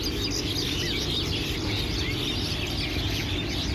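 Many small birds chirping and calling over one another in quick, overlapping notes, over a steady low rumbling noise.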